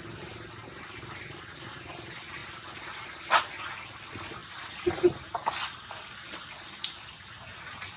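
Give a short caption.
Steady high-pitched drone of insects, with scattered soft clicks and a couple of brief high chirps.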